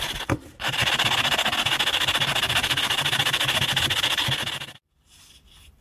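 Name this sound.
sandpaper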